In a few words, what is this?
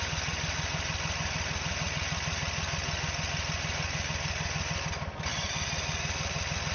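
skid steer engine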